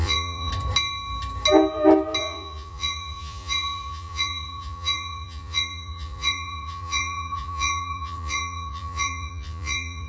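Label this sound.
train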